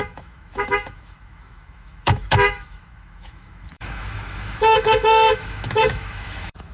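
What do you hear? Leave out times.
Car horns of a series of different cars, among them a Lexus and Toyotas, pressed one after another. Most are short single beeps.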